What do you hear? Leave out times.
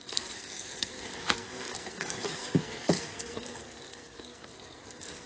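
Honeybees buzzing in a steady hum around a wooden hive box, with bursts of rustling and a few sharp knocks.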